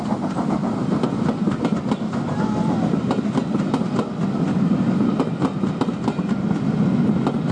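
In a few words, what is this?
steam train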